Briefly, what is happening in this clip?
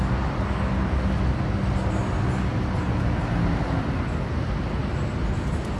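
City traffic noise, a steady low rumble.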